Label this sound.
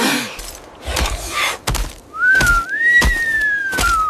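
grunts and bird cry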